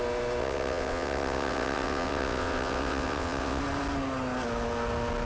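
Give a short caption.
Rieju RS3 NKD's 50cc two-stroke engine pulling up through the gears.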